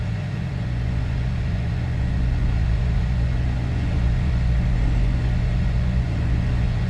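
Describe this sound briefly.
Steady low electrical hum with a faint fan-like hiss from the repair bench.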